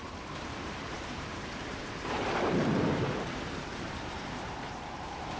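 A steady hiss that swells louder for about a second some two and a half seconds in.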